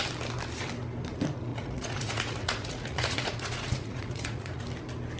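Clear plastic bag crinkling and crackling in irregular small bursts as it is opened by hand and its contents pulled out.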